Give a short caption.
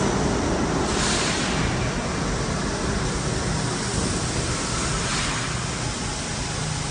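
R68 subway train pulling into an underground station and braking to a stop.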